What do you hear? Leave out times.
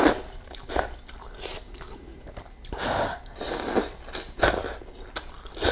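A person slurping and chewing rice noodles in broth close to the microphone, in irregular short wet bursts.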